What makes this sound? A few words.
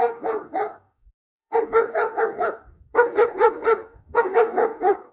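dog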